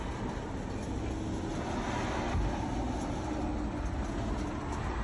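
Low, steady rumble of car traffic with a vehicle's engine humming faintly through the middle, and one short thump about halfway through.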